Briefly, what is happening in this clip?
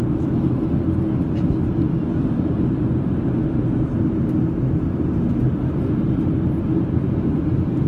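Steady cabin noise inside a Boeing 737-800 in flight: the drone of its jet engines and the rushing airflow, heaviest in the low end and unchanging throughout.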